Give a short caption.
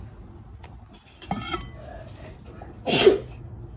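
A slow cooker's glass lid with a metal rim being lifted off the ceramic crock and set back down, clinking and clattering on the rim.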